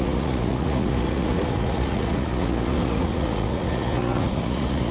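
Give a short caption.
Four-stroke dirt bike engine running under way, its pitch climbing and dropping again and again with throttle and gear changes.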